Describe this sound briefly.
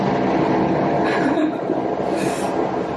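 A loud, steady rushing noise from a machine running close by.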